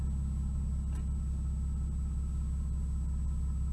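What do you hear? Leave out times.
Car engine idling steadily while the car stands still, heard from inside the cabin as a low, even rumble.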